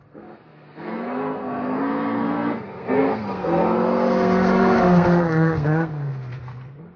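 Rally car on a gravel forest stage at full throttle, its engine climbing in pitch as it approaches, with a brief lift about two and a half seconds in. It passes close at its loudest, with gravel hiss from the tyres, then drops in pitch and fades as it goes away near the end.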